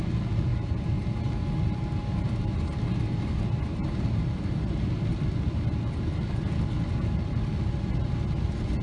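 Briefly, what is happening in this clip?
Cabin noise of a Boeing 777-300ER from a window seat beside its GE90-115B engine as the jet rolls along the ground: a loud, steady rumble with a thin steady whine over it.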